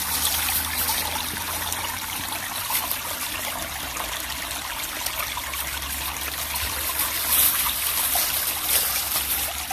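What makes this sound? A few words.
stream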